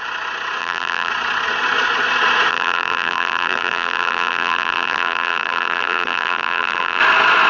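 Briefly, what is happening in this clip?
Märklin Minex 3420 model diesel locomotive running on metal track, its motor whirring and its wheels rattling over the rails.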